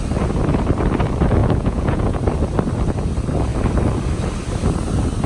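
Storm surf breaking and washing up a sandy beach in heavy, continuous crashing and fizzing foam. Strong wind buffets the microphone throughout.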